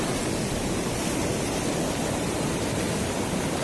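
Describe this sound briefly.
Fast mountain river rushing over rocks in rapids: a steady, unbroken roar of white water.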